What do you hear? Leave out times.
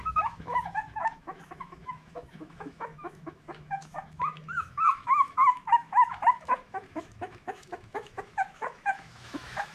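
Two-week-old Miniature Australian Cattle Dog puppies squeaking and whimpering.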